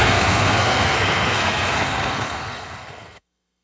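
The closing crash of a TV show's rock intro theme: a dense, noisy wash that fades over about three seconds and then cuts off to silence.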